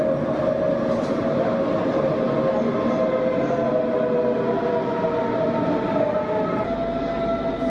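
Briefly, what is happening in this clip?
Electric S-Bahn commuter train at a station platform: a steady rumble with a whine of several tones, one of them slowly falling in pitch.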